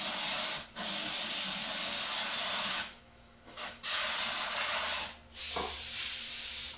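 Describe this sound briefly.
Airbrush with a homemade screen nozzle cap spraying a speckle coat.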